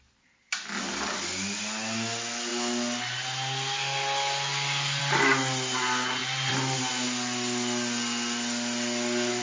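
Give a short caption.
A short knock.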